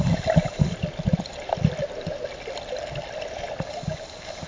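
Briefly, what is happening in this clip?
Muffled underwater sound of scuba divers' exhaled bubbles gurgling up from their regulators.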